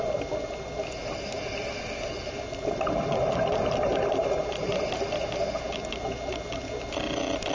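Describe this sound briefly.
Underwater sound of a scuba diver breathing.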